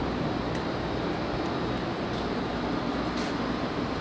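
Steady, even background noise of the workshop, a constant hum and hiss with no distinct knocks or clicks.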